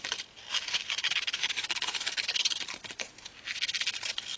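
Scissors cutting through thin cereal-box card: runs of crisp snipping and rasping strokes, with short pauses between them.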